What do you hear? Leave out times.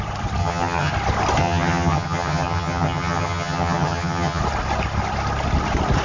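Small fishing boat under way at trolling speed: an outboard motor running steadily, with water rushing along the hull and wind buffeting the microphone.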